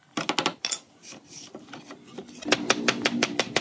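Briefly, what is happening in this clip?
Angle grinder with a sanding disc running against wood.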